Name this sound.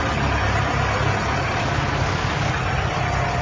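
tractor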